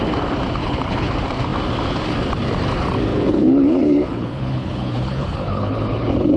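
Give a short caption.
Off-road enduro motorcycle engines revving hard and unevenly.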